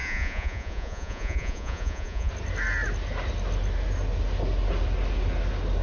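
A crow cawing: two short, loud caws about three seconds apart, with a fainter call between them, over a low rumble that grows a little louder in the second half.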